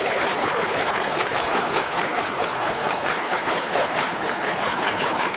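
Crawler tractor running, its engine and steel tracks making a steady, rhythmic clatter.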